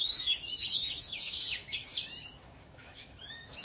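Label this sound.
house finch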